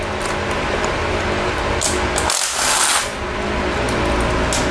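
Hand ratchet with extension and socket loosening the bolts of an engine's timing chain guide: clicking, with short bursts of ratcheting about two seconds in and again around three seconds in.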